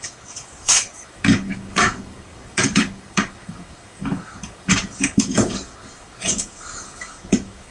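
Mini guitar amp being fitted onto the side of an acoustic-electric guitar: a scatter of irregular clicks and knocks of plastic against the guitar body, a few of them followed by a short low ring from the body.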